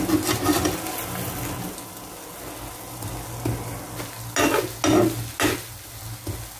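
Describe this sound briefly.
Spoon scraping and clicking against a non-stick frying pan as eggs fry, with faint sizzling.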